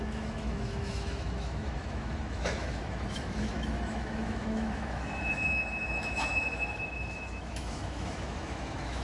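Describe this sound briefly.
Freight train tank cars rolling slowly past, a steady rumble and clatter of steel wheels on the rails.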